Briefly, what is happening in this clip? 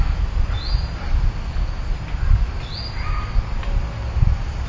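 Tropical woodland ambience.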